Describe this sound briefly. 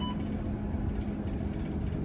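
Interior drone of a Scania K230UB city bus under way: its 9-litre five-cylinder diesel engine and drivetrain running steadily, with road rumble.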